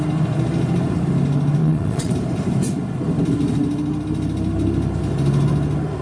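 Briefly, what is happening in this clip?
City bus engine and road noise heard from inside the cabin while the bus drives.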